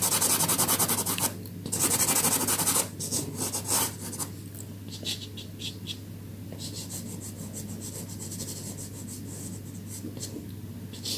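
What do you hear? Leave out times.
Soft pastel stick scratching and rubbing across pastel card in runs of quick short strokes, with pauses between the runs.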